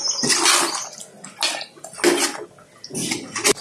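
A steel spoon stirring thin chicken curry in a pot: wet sloshing swishes with several sharp clinks and scrapes of the spoon against the pot.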